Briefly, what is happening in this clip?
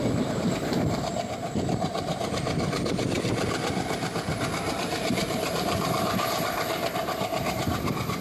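Passenger train running along the line, heard from inside a carriage at the window: a steady, loud noise of wheels on rails.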